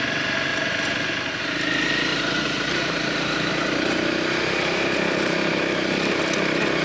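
Honda CRF250L single-cylinder engine running while the bike is ridden at low speed. The level dips briefly about a second in, then holds steady.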